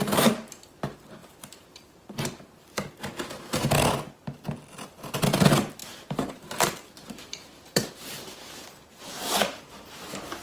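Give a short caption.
Scissors cutting through the tape and cardboard of a shipping box, in irregular short snips and scrapes.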